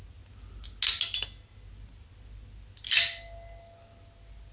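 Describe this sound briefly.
Ratcheting crimp tool closing on a Dupont terminal.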